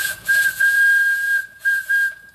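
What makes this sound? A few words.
steam whistle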